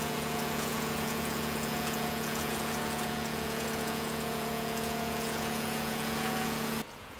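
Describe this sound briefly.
Small electric gear motor running steadily, driving a toy model oil pumpjack: a continuous whine whose pitch creeps slowly upward over the run.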